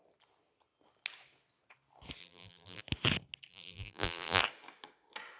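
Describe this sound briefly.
Close handling noise.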